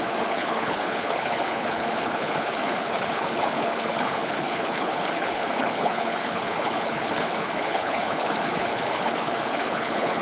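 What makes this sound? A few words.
water pump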